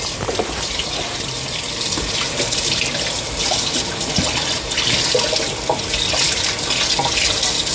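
Kitchen faucet running steadily into a sink, the stream splashing over a green onion being rinsed under it.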